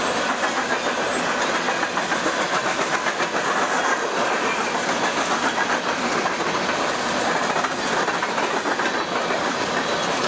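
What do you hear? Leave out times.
Freight train hopper cars rolling past with steady clickety-clack of wheels over the rail joints.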